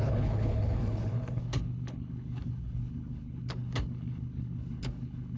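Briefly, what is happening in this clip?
A 1946 Morris 8 Series E's small four-cylinder side-valve engine running, heard from inside the cabin while the car is driven, its pitch rising slightly as it pulls.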